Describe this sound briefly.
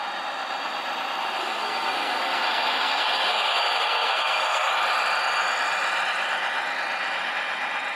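HO scale model freight train running past on its track.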